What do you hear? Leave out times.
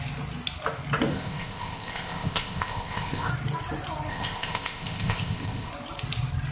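Sausage-and-egg martabak sizzling in a small nonstick frying pan.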